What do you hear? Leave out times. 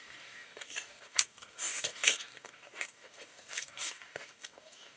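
Close-up mouth sounds of a person eating chicken curry and rice by hand: steady wet chewing and lip smacking with many small clicks.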